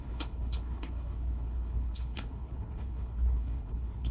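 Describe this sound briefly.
Metal chopsticks clicking and tapping against a glass food container as food is picked up.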